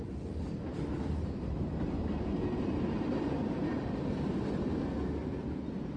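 Freight train cars (covered hoppers, tank cars and a gondola) rolling past close by: a steady rumble of steel wheels on rail that eases off near the end as the last cars go by.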